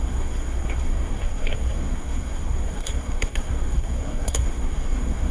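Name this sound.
computer mouse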